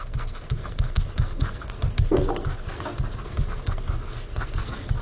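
Stylus writing on a tablet screen: a quick, irregular run of light scratchy ticks over dull low knocks as the pen tip strikes and drags across the surface. A brief low sound stands out about two seconds in.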